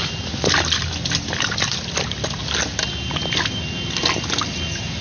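Water sloshing and splashing in a metal bucket of small fish as a hand rummages through them, with many irregular sharp splashes.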